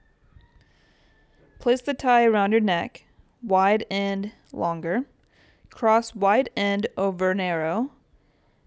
Speech > Solo speech
A simple and clear guide on tying a basic necktie knot. Great for formalwear tutorials, school projects, or style videos. Script: "Place the tie around your neck, wide end longer. Cross wide end over narrow. Bring wide end up through the neck loop, then down through the front knot. Tighten and adjust. Looking sharp!"